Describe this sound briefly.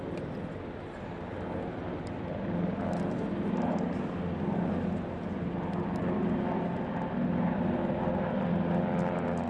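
Three North American Harvard (T-6 Texan) trainers flying past in formation, their nine-cylinder Pratt & Whitney R-1340 Wasp radial engines and propellers droning steadily.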